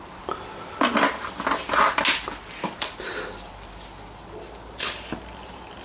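Small clicks and knocks of a plastic bottle being capped and set down on a hard worktop and a lighter picked up, then one sharp click about four and a half seconds in as the lighter is struck to light the priming fuel in the cup of a vintage brass Primus 96 paraffin stove.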